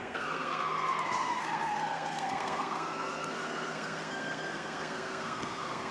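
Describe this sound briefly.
Emergency vehicle siren wailing.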